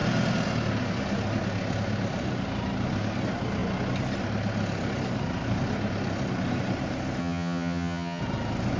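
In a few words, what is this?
telehandler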